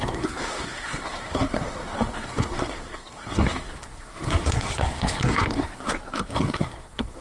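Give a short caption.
Scattered light knocks and clatters from gear, oars and hands moving about in an inflatable dinghy, over faint water lapping at the hull.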